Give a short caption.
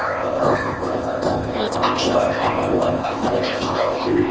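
A crowd of young children chattering and talking over one another.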